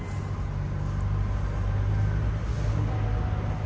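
A steady low vehicle hum as the MPV's rear sliding door opens, with a sharp click near the end as the door comes to its stop.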